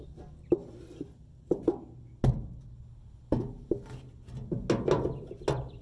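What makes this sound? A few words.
bird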